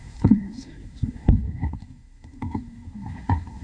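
Sharp knocks and bumps from a microphone being handled while the speaker's laptop is set up, the two loudest about half a second and one and a half seconds in, with softer knocks later. Low murmured voices run beneath.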